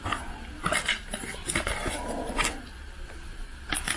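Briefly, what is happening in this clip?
Magnetic iPhone case with glass panels being handled and fitted around the phone. It gives scattered light clicks and taps with some short scraping.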